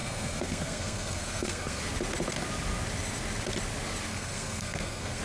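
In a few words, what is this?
mouse clicks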